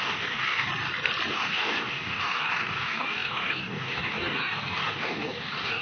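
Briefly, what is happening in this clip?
Steady splashing and trickling of water as a fish-corral net is hauled in.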